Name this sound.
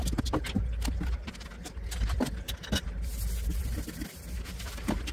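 packaging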